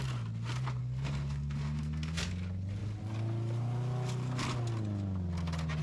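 A truck engine revving up and down under load, with repeated crunching and cracking sounds throughout.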